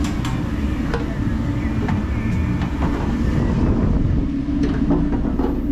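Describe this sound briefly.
Inside a working food truck kitchen: a steady machine drone with a low hum, broken by scattered clicks and clatter of cooking work.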